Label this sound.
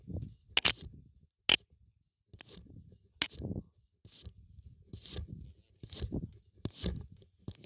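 clicking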